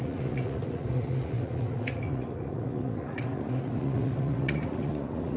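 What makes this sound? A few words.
machinery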